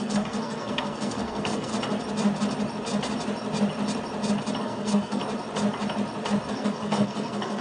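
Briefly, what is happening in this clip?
Metal lathe running steadily, its chuck spinning a thread tap that hobs worm-gear teeth into a gear blank, with a steady pulsing hum and a fine rhythmic clatter of the cut.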